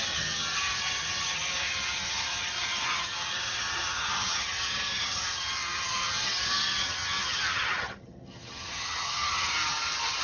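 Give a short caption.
A Makita circular saw cutting through a boat's hatch coaming, its blade pitch wavering under load.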